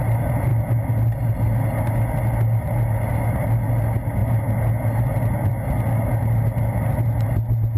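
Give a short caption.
Steady, muffled ride noise picked up by a handlebar-mounted GoPro Hero 2 inside its sealed housing as a bicycle rolls along wet city streets: road and handlebar vibration with a constant low hum, and traffic blended in.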